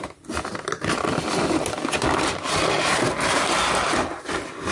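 Clear plastic blister tray being slid out of a cardboard toy box, crinkling and scraping, with small clicks and knocks.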